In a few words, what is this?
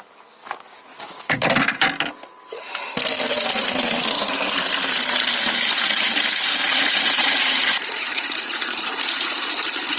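water tap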